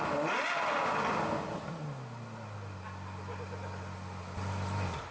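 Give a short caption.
Ferrari F12's V12 engine, its exhaust valves held open.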